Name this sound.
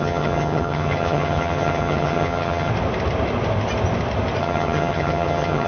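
locomotive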